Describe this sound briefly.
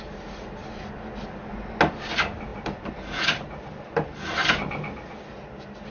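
Hand tools working a walnut box lid.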